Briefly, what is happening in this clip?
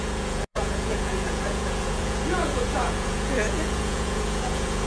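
Steady hum of an idling car engine, with faint voices underneath.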